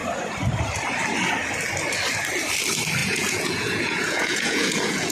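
Muddy floodwater flowing steadily through a wheat field. Short crackles of stalks brushing against the phone come about halfway through and again near the end.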